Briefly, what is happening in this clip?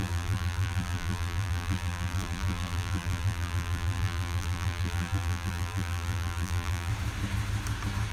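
Ford 6.2L V8 gasoline engine idling roughly with a multiple-cylinder misfire, a steady, uneven low rumble. The misfire comes from a broken exhaust valve spring.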